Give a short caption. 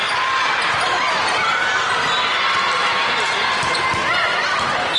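Din of an indoor volleyball game in a large gym: many players and spectators calling out over one another.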